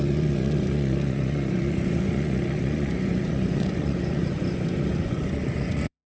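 Motorcycle engine running at a steady speed while riding, heard close to the microphone; the sound cuts off suddenly near the end.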